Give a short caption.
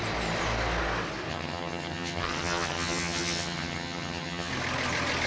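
Loud engine noise of a passing craft, likened to a hovercraft.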